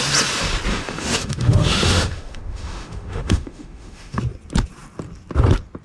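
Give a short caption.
Handling noise as a comic book and nearby items are picked up and looked over.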